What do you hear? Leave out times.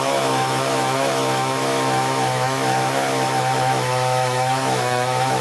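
Petrol chainsaw running at high revs while cutting through a log. Its engine note holds steady and dips briefly now and then as the chain bites into the wood.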